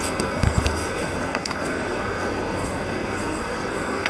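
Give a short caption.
Computer mouse clicking: about seven sharp clicks scattered through, some in quick pairs, with a few soft low thumps, over a steady hiss.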